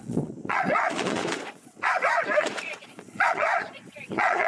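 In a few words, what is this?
dog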